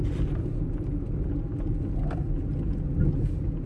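Inside a moving car's cabin: a steady low rumble of engine and tyres on the road.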